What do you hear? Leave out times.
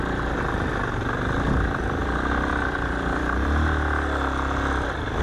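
Yamaha XTZ 250 Ténéré's single-cylinder four-stroke engine running under load as the bike is ridden through loose sand, its revs rising and falling with the throttle.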